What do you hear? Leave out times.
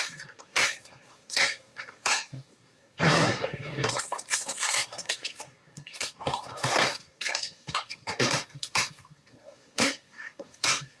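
Panini Dominion hockey card box opened and unpacked by hand: a run of short cardboard taps, knocks and slides.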